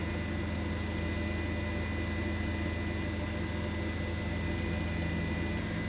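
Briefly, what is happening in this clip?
Steady helicopter engine and rotor noise.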